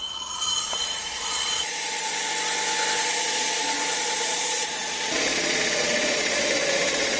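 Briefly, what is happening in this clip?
Metal workshop sounds.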